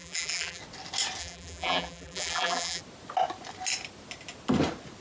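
Glass jar being handled: a string of short clinks and knocks, about seven of them, the last near the end deeper and heavier.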